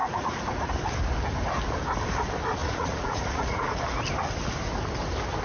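Greater Swiss Mountain Dog panting in quick, rhythmic breaths.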